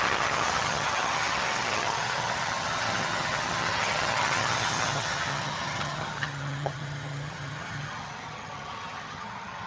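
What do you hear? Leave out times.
Car noise.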